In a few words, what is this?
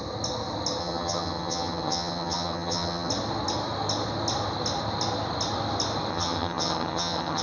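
insect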